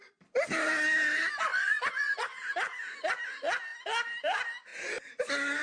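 A person laughing loudly in a rapid run of short rising laughs, about three a second, starting about half a second in.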